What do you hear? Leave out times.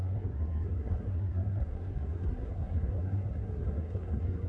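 Car driving along a road.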